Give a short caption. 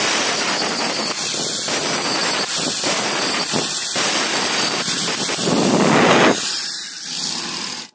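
Angle grinder with a grinding disc working against steel at the tack welds of a square tube.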